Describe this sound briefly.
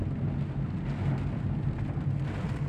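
Heavy rain falling on a car's roof and windshield in a storm, a steady hiss, with a steady low hum of the car underneath.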